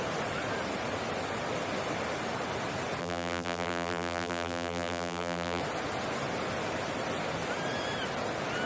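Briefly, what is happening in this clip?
Steady rushing noise like flowing water, spread evenly over low and high pitches.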